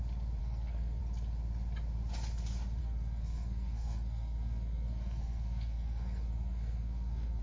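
A steady low hum runs unchanged underneath. Over it, a few faint clicks of someone chewing a mouthful of soft cheese-filled wrap come about two and a half to four and a half seconds in.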